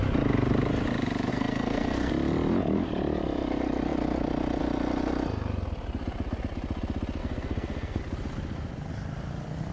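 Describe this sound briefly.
Dirt bike engine heard up close, its pitch rising and falling as the throttle is worked on a steep climb.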